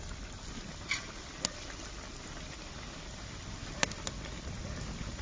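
Pork fat and cracklings bubbling and sizzling in a cast-iron cauldron over a wood fire as the fat renders, a steady frying hiss with a few sharp pops.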